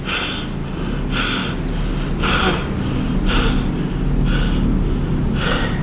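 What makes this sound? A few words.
breathing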